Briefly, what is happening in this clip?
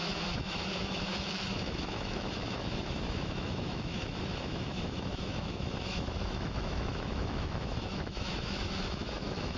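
Steady whir of a hovering Yuneec Typhoon H hexacopter drone's rotors.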